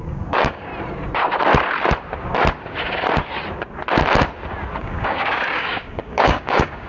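Sensor-fuzed submunitions from a CBU-105 cluster bomb going off over and around target tanks: about a dozen sharp bangs at uneven intervals, some in quick pairs, with a rushing noise between them.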